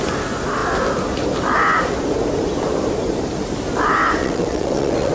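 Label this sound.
bird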